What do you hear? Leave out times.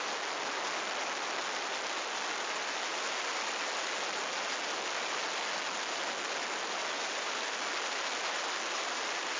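Loud, steady rush of wind over the camera worn by a wingsuit pilot in fast flight, an unbroken even noise.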